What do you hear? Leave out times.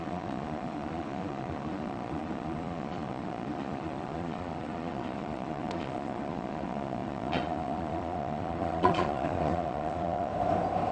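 Metro light-rail car running between stations, heard from inside the car.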